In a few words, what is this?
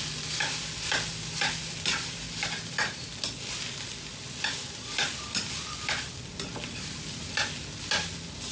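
frying rice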